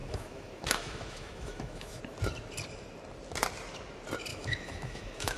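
Badminton rally: rackets striking the shuttlecock in several sharp, fairly quiet cracks about a second apart, with brief squeaks of shoes on the court mat between them.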